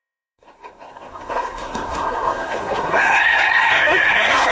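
A flock of Barred Rock chickens clucking and calling, fading in after about a second of silence and growing louder, with longer held calls in the last couple of seconds.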